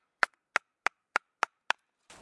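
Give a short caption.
A knife being batoned down through a thin stick with a wooden baton: a run of about ten sharp wooden knocks, a short pause.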